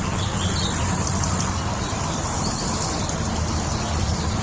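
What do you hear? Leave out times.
Male cicadas singing.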